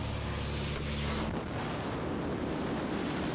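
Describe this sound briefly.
Single-engine propeller plane's engine droning steadily, heard from inside the cabin in flight.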